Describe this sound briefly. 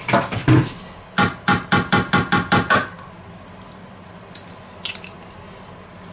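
Knocks and light taps on a stainless-steel mixing bowl as eggs are cracked into crumbly dough.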